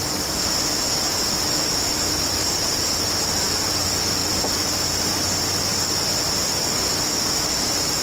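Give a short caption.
Steady chorus of crickets and other insects, a continuous high-pitched trilling.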